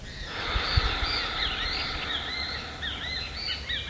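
Small birds chirping: short rising-and-falling chirps, about three a second, over a steady hiss.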